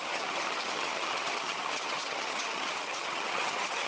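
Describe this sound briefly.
Steady rain falling, heard as an even hiss with individual drops striking close by.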